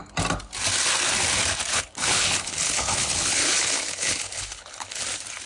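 Thin plastic disposable piping bag, filled with melted white chocolate, crinkling steadily as it is handled and gathered closed, starting with a sharp crackle and easing off near the end.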